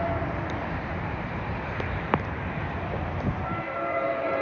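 Low rumble of a passing train on the rails, dying away, then about four seconds in a distant oncoming train starts sounding its air horn, a chord of several steady tones growing louder.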